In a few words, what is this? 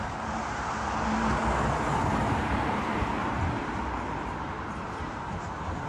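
traffic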